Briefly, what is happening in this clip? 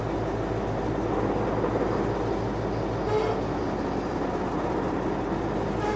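Truck-mounted crane's diesel engine running steadily under load while it lowers a suspended tank turret.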